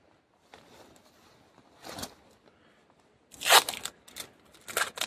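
Adhesive tape being pulled off its roll in several short ripping pulls, the loudest a little after three and a half seconds in.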